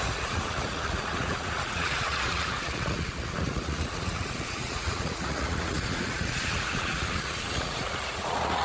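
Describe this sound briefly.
Small waves of the Sea of Azov breaking and washing up the beach in a steady wash, with wind buffeting the microphone.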